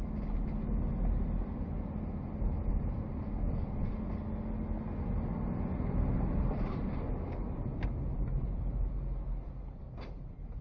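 Steady engine and road noise of a vehicle driving, recorded from inside its cab, with a low, even engine hum. The noise eases a little near the end, with a few short clicks.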